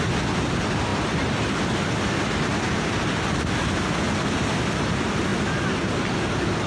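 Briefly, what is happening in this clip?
Ocean surf breaking and washing up the beach in a steady rush.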